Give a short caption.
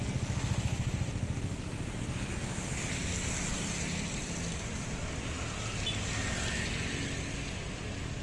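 Diesel engine of a Mercedes-Benz OH 1626 coach running as the bus moves off in slow traffic, its note rising and falling.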